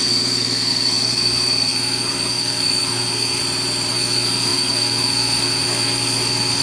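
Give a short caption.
Rebuilt Doosan DL06KB six-cylinder diesel engine running steadily with its valve cover off, the valve gear exposed, under a high steady whine.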